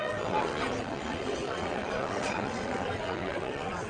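Steady background chatter of a busy restaurant dining room, with a brief high-pitched, falling squeal of a voice right at the start.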